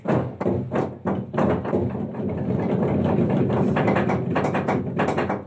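Wooden log drum struck by a row of players with wooden beaters. Separate strokes come a few times a second, then quicken into a fast continuous roll about two seconds in, which stops suddenly just before the end.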